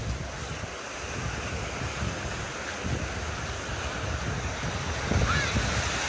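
Ocean surf washing in over the shallows at the water's edge, its foamy wash hissing louder from about four and a half seconds in and easing near the end, with wind buffeting the microphone.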